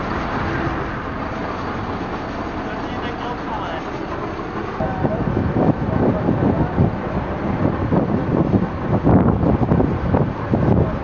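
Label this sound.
fire truck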